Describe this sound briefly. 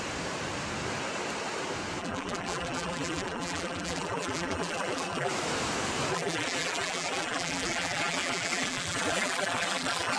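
Flash-flood waterfall pouring down a canyon cliff.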